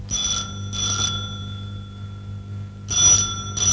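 Desk telephone ringing in pairs of short rings: two rings near the start, then two more about three seconds in, over a low steady hum.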